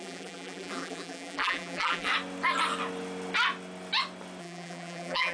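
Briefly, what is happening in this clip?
Dachshund puppies play-fighting: short high-pitched yips, each dropping in pitch, come in quick clusters with gaps between, over a steady low drone.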